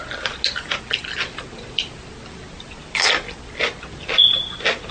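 Close-miked chewing of a raw red pepper: wet mouth clicks and smacks with small crunches, and a few louder crunching bites a little past three and four seconds in.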